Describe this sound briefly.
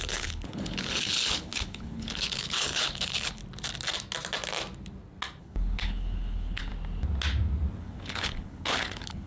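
Thin clear plastic packaging bags crinkling and rustling in irregular bursts as a remote control and a bagged power cord are unwrapped and handled, with a few sharp clicks among them.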